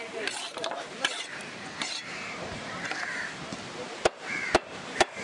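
A heavy fish-cutting knife chops into a fish on a wooden block. Three sharp strikes come about half a second apart in the second half.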